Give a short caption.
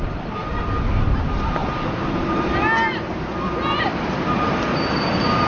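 Outdoor ambience at a soccer game.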